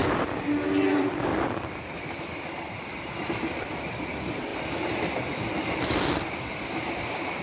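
Passenger train hauled by two diesel-electric locomotives passing at close range; the locomotive gives way to the coaches' wheels clattering over the rail joints. A short steady two-note tone sounds about half a second in.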